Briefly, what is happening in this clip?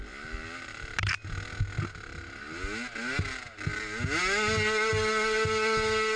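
Dirt bike engine revving up and down as it is ridden over rough ground, with knocks and clatter from the bike.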